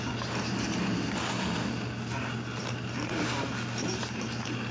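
Kitten playing with a cardboard toilet-paper tube on carpet: scattered light taps, scuffs and scrapes as it bites, paws and knocks the tube about, with the sharpest tap about four seconds in.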